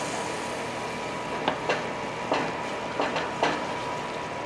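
Wooden spoon scraping and stirring through simmering pan gravy in a metal roasting pan, over a steady sizzling hiss, with short scrapes every half second or so at irregular intervals. The gravy, deglazed with white wine and chicken stock, is simmering to cook off the alcohol.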